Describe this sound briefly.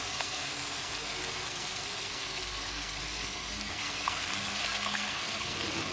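Sliced bitter gourd (karela) deep-frying in hot oil in a steel pot.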